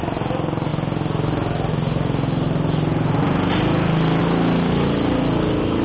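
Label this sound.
vehicle engine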